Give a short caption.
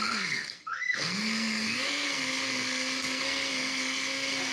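Countertop electric blender blending a mango shake, run in three goes with two short stops.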